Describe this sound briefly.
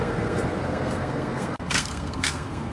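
Road traffic: a steady low hum.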